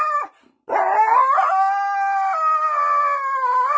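Husky howling: one long, wavering howl that breaks off about half a second in, then after a brief pause a new howl that rises and is held.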